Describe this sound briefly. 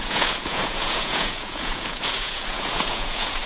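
Crinkling and rustling of an orange foil-lined emergency bivvy bag as a person crawls into it and shifts about inside.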